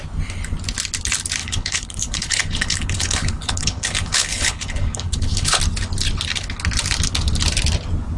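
Rapid crinkling and crackling of a trading-card pack wrapper and cards being handled, dense from about half a second in until it stops near the end.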